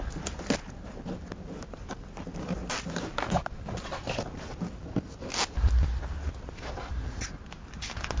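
Rubber bulb door gasket with 3M adhesive tape being pressed by hand onto a UTV door frame: irregular rustling, tearing and scraping sounds with a few sharp clicks, the loudest about two-thirds of the way through alongside a dull thump.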